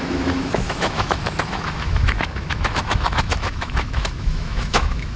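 Footsteps crunching on gravel and dirt: a quick, irregular run of sharp crunches starting about half a second in and lasting about four seconds.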